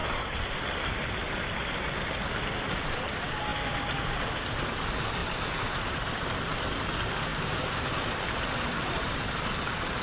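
Steady rush of water pouring into a tube water slide's start pool, with one brief bump about two and a half seconds in.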